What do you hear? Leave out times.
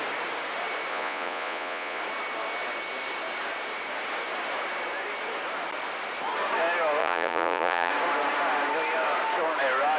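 CB radio receiver hissing with open-channel static and a faint steady whistle.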